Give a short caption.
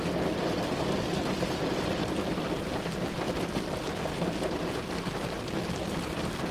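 Heavy rain falling steadily on a parked car's roof and windows, heard from inside the car.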